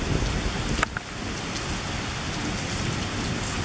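Steady rain falling on the ground and foliage, with one brief sharp tick about a second in.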